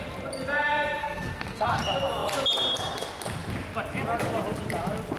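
Basketball being dribbled on a hardwood court, a run of repeated ball bounces, with players' voices in the hall.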